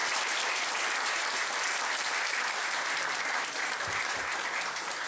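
Audience applauding: steady clapping of many hands, thinning out near the end.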